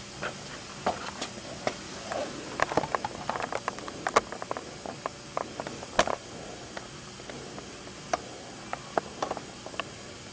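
Irregular small clicks and taps over a steady background hiss, from the camcorder being handled as it zooms and focuses.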